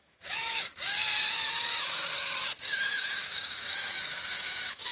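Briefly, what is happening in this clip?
Small electric gear motors of a home-built, remote-controlled agriculture robot whining with a wavering pitch as they are switched on and off from the remote.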